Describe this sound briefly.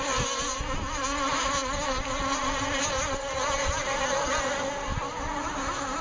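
Radio-controlled rigger racing boats running flat out, a high buzzing motor whine that wavers up and down in pitch as the boats go round the course.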